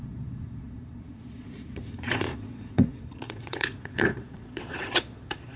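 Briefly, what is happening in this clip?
Plastic Lego bricks being handled and pressed together on a wooden tabletop: scattered clicks and short scrapes.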